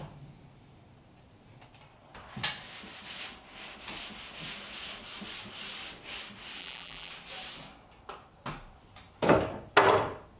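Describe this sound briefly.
Hand sanding of drywall joint compound on a ceiling with a sanding block, in scraping strokes.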